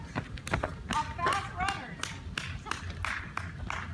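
A runner's footsteps slapping on asphalt, about three strides a second, growing louder as the runner approaches.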